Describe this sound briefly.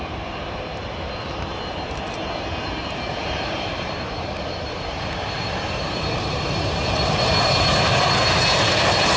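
Boeing 737-200's Pratt & Whitney JT8D turbofans running at takeoff power during the takeoff roll and climb-out.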